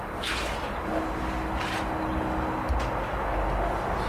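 Steady outdoor background rumble, with two brief swishing sounds about half a second and two seconds in.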